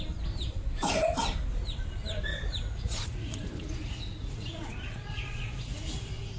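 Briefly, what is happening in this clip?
A few sharp knocks of a steel spoon against metal cooking pots while rice and fish curry are served.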